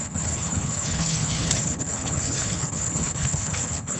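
Steady high-pitched insect chorus buzzing on one level tone, over a low background rumble, with a few faint clicks.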